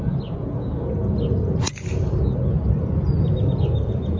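Golf driver striking a ball off the tee: one sharp crack about one and a half seconds in, over a low rumble of wind on the microphone.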